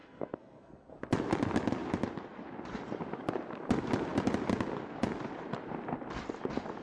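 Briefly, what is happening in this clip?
Fireworks display: a near-continuous string of aerial shell bursts and bangs.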